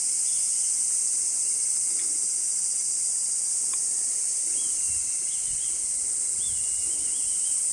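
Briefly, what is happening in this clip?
A steady, high-pitched chorus of summer insects from the wooded shore, with faint bird chirps here and there.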